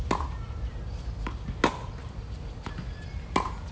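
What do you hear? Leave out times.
Tennis balls struck by racquets in a rally.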